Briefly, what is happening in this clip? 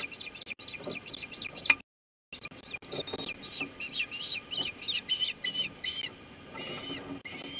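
Ospreys calling at the nest during a fish delivery.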